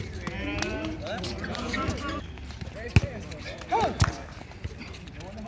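Players shouting and calling out during a pickup soccer game, with a sharp thud of the ball being kicked about two and a half seconds in and another about a second later.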